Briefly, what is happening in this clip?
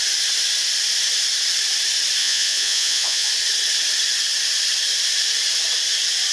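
Steady high-pitched hiss.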